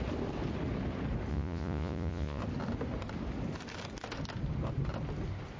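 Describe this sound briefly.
Steady heavy rain with rumbling thunder.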